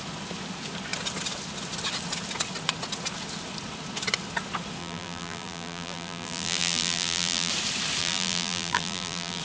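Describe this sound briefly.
Food frying in a stainless steel pan: a steady sizzle with scattered clicks of a metal spoon against the pan.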